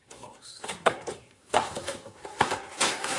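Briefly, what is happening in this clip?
Cardboard headphone box being opened by hand: seals slit with a blade.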